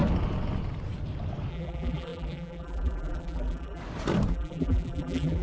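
Steady low rumble aboard a small fishing boat, with two sharp knocks about four seconds apart, the first just after the start.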